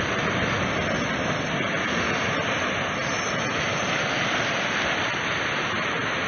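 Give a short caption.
Ocean surf breaking and washing up a beach.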